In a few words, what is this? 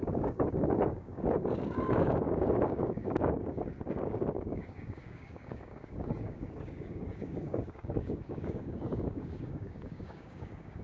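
wind noise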